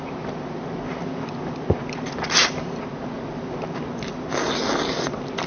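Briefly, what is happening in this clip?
A person eating stir-fried ramen noodles: several short slurping bursts.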